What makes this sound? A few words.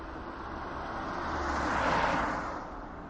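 vehicle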